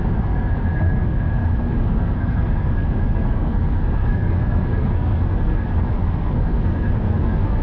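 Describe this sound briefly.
Steady road noise of a car driving at highway speed: a constant low rumble of tyres and engine, with a faint steady high whine over it.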